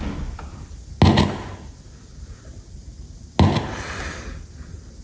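Two sharp pops about two and a half seconds apart from a powered speaker as it is switched on and off, each with a brief fading tail.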